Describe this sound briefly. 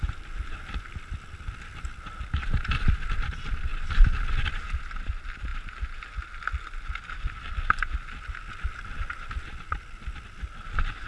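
Nukeproof Mega TR full-suspension mountain bike riding fast down a dirt trail, heard through a GoPro's microphone: a steady rumble of tyres on dirt with the bike rattling and knocking over bumps and roots, a few harder knocks, and wind buffeting the microphone.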